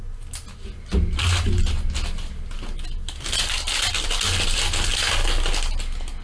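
Foil wrapper of a baseball card pack crinkling and being torn open by hand, starting about a second in.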